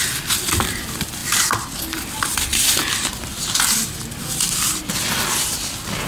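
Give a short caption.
Hands squeezing and crumbling dry, powdery red dirt: an irregular gritty crunching and crackling of many small clicks, with fine soil sifting back down between the fingers.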